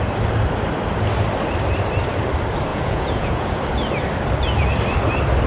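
Steady rush of flowing creek water with a low rumble of wind on the microphone, and small birds chirping and giving short whistles over it.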